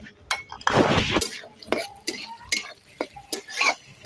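Metal spatula scraping and knocking against an aluminium kadai, about two to three strokes a second, as chopped onion, garlic and ginger are stirred in hot oil. A short rush of noise comes about a second in.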